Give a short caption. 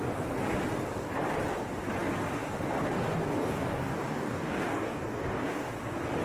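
Mountain bike being ridden, heard from a camera carried on the ride: a steady rush of tyre noise and air over the microphone, broken by a few bumps.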